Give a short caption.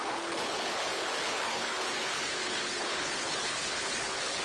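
Supercharged nitromethane drag racing engines, a Funny Car and a Top Fuel dragster.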